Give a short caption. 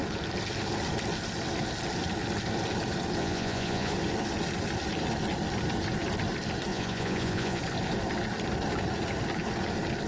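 Battered panfish fillets deep-frying in hot oil in a pot over a propane burner: a steady sizzle like rain.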